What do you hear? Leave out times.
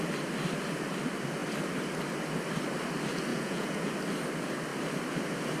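Steady rush of river water: an even hiss that holds constant, with no distinct events.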